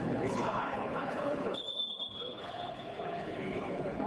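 Chatter of many voices in a large sports hall. About two seconds in, a referee's whistle gives one steady blast of about a second, signalling the wrestling bout to resume.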